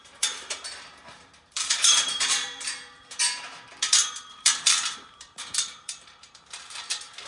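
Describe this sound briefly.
A flock of sheep moving through pens.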